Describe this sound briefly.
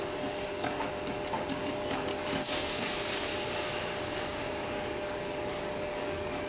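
A Sydney Trains Tangara double-deck electric train departing.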